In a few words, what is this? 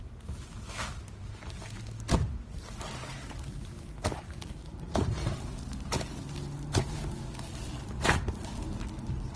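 slime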